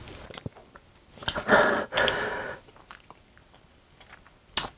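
Close-microphone mouth sounds from an eater who has just swallowed a mouthful of iced drink: small wet clicks of swallowing and chewing, with one breathy sound of about a second, about two seconds in.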